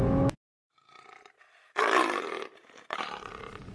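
Nissan GT-R's twin-turbo V6 heard from inside the cabin at high revs, cut off abruptly about half a second in. After a second of near silence comes a loud, roar-like burst lasting under a second, followed by quieter noise.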